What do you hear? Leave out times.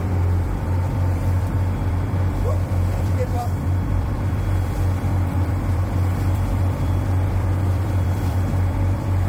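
A motor engine running steadily with a loud, low drone.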